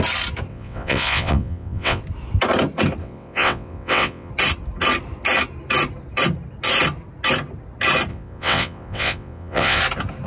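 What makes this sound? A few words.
ratchet wrench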